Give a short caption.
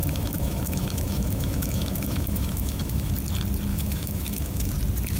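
Common brushtail possum chewing food.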